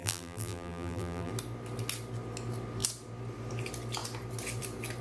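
Hands handling a roll of washi tape and its clingy plastic wrapping: scattered light clicks and crinkles, over a steady low hum.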